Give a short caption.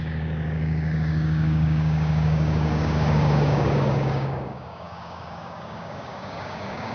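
Diesel semi trucks passing close by on a highway one after another.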